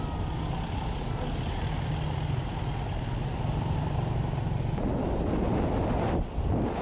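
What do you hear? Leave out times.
Street traffic with motorcycle and scooter engines running, heard from a moving motorcycle as a loud, steady, noisy rumble.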